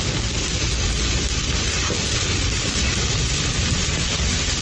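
Chicken drumsticks sizzling on a charcoal grill over glowing coals: a steady hiss with scattered crackling pops, the sharpest about one and a half seconds in.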